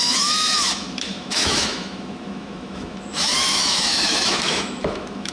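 Cordless drill run in short trigger bursts while widening a hole through an RV's fiberglass wall. There are two main runs of about a second and a half, each with a motor whine that rises in pitch as it spins up, with brief blips and sharp clicks between them.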